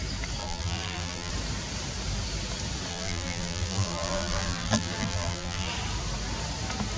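Steady background noise with a low rumble and faint, indistinct voices. Two sharp clicks stand out, about three seconds apart in the second half.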